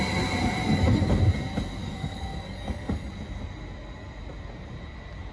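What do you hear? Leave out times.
A TPF Stadler FLIRT electric multiple unit pulling away, its last car passing close with a rumble of wheels and running gear and a thin high whine.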